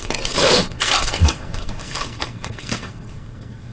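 Wrapper of a 2022 Bowman Draft jumbo trading-card pack being torn and crinkled open by gloved hands. A flurry of crinkling and ripping over the first three seconds dies away to quiet.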